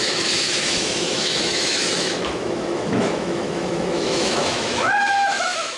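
Centrifugal honey extractors and other extraction-room machinery running: a loud, steady mechanical rush with a low hum, and a short higher-pitched sound about four and a half seconds in.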